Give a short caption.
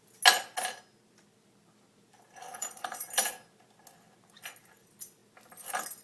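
Small metal objects jingling and clinking in about a dozen short, irregular shakes, with quiet gaps between them.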